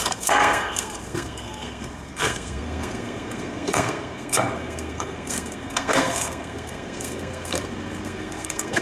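Sharp metal knocks and clanks as a steel band saw blade is handled and set into the clamps of a blade-joining jig: about five separate knocks, the loudest about half a second in with a short ring.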